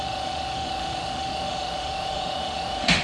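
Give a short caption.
QuickJack portable car lift's electro-hydraulic pump running with a steady hum as it raises the car.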